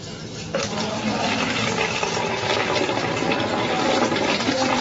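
Water pouring from a plastic cup into the narrow neck of a plastic bottle, starting about a second in and running steadily as the bottle fills.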